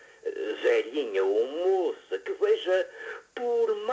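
A man's voice reciting a poem in Portuguese, declaimed with drawn-out syllables whose pitch swoops up and down.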